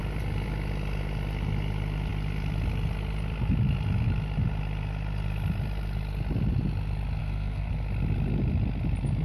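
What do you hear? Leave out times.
Zetor 3211 tractor's diesel engine running steadily under load while pulling a spring-tine cultivator.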